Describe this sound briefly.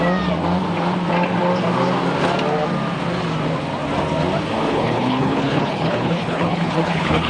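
Several banger vans' engines running and revving around a shale oval, their pitches rising and falling as they accelerate and lift off.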